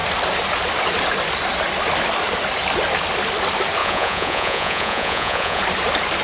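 Shallow, rocky woodland brook flowing over stones and boulders, a steady, even rushing and babbling.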